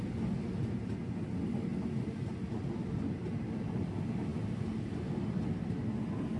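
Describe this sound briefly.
Sydney Trains double-deck electric train standing at a platform, its onboard equipment giving a steady low hum with a few held low tones.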